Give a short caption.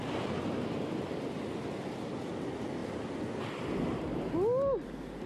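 Ocean surf washing and churning over lava rocks, with wind buffeting the microphone.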